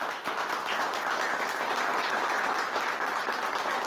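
A small group of people clapping their hands together, a steady patter of applause that stays even throughout.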